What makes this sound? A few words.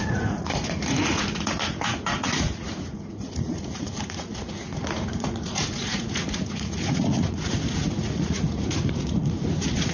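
shrink wrap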